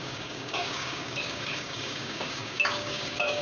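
Instant noodles sizzling in hot oil in a wok, with a metal spatula scraping and clinking against the wok a few times, some strokes leaving a brief ring.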